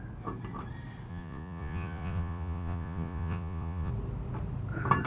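A socket wrench being fitted onto a riding-mower blade bolt under the deck: a few scattered, irregular light metal clicks and clinks over a low steady hum.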